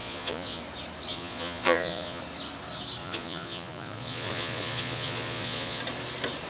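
Metal tongs clicking as bratwursts are set down on a hot gas grill grate. The sharpest clack comes about two seconds in, and a sizzling hiss swells about four seconds in. Birds chirp in the background.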